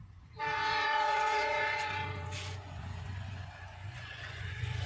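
Diesel locomotive horn sounding one long blast about half a second in, several tones at once, then fading. A low, steady rumble from the approaching train follows and grows louder near the end.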